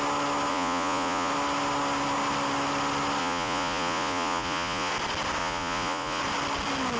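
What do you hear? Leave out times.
Honda CB500 parallel-twin engine running hard at racing speed, heard onboard with heavy wind rush.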